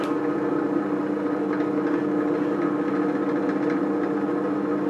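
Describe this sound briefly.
SK11 SDP-300V benchtop drill press running steadily, its twist bit boring into a wooden board with a rasping cutting sound.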